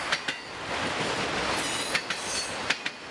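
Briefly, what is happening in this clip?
Autorack freight cars rolling past: steady wheel-on-rail noise with sharp clicks and thin high-pitched wheel squeals.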